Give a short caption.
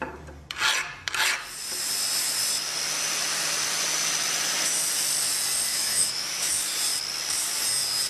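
Hand-held angle grinder grinding a forged steel hot cut chisel clamped in a vise. First come several short scrapes of the disc against the metal.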